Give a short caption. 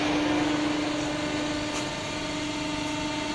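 Large tandem hydraulic press brake idling: a steady machine hum from its running hydraulic power unit.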